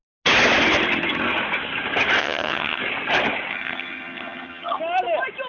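Motorcycle with a sidecar pulling away, a loud rough noise that fades over about four seconds. People's voices calling out come in near the end.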